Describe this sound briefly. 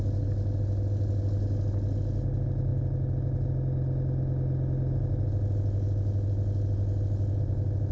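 U-Star U603 twin-pump airbrush compressor running steadily with a low hum as it fills its air tank, the pressure climbing past 40 toward its automatic cut-off at 60.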